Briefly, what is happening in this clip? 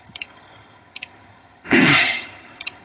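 About four computer mouse clicks, each a quick double tick of press and release, placing pen-tool anchor points.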